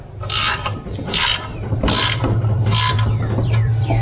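Hand ratchet wrench clicking in about four strokes under a second apart, tightening the bolts of a steel bar clamped across an Eaton self-adjusting truck clutch pressure plate to compress it for resetting. A steady low hum runs underneath.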